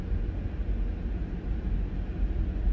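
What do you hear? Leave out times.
Road and tyre noise inside a moving car's cabin: a steady low rumble with the engine running, the car driving on a rough road.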